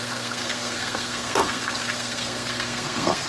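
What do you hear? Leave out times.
Bacon sizzling steadily in a cast-iron skillet while a spatula stirs it, with a steady low hum underneath. A few sharp knocks of the utensil against the pan.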